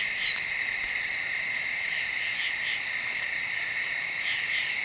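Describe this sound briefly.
Night chorus of crickets and other insects, a steady high trilling.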